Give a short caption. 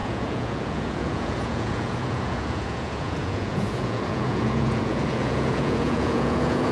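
Vintage buses and coaches driving past one after another, their diesel engines running and swelling as each one passes.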